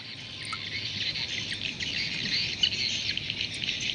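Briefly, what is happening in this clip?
Dense high-pitched chorus of insects chirring, with scattered bird chirps over it.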